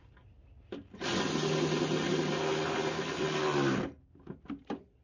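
Cordless electric ratchet running steadily for about three seconds as it drives a bolt on a socket extension, its pitch sagging slightly just before it stops. A few sharp clicks come just before it starts and again after it stops.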